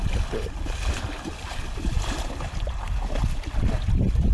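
Water splashing as a person wades through shallow river water, louder near the end, over wind buffeting the microphone.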